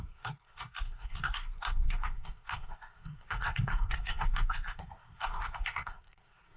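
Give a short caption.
Typing on a computer keyboard.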